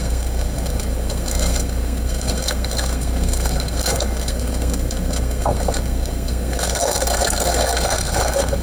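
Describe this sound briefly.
Thin plastic packaging rustling and crinkling in irregular bursts as a bag of diamond painting drill packets is handled.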